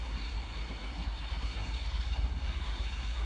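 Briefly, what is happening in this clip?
Class 57 diesel locomotive approaching in the distance.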